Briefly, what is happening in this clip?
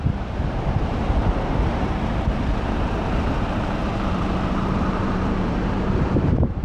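Outdoor wind buffeting a handheld camera's microphone as a low, uneven rumble.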